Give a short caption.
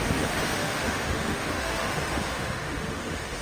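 Sea waves washing on a sandy beach with wind buffeting the microphone.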